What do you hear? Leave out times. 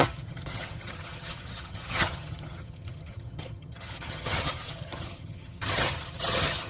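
Plastic packaging crinkling and rustling as it is handled: a black plastic courier mailer is opened and bedsheets in a clear plastic bag are pulled out. The rustling comes in irregular bursts.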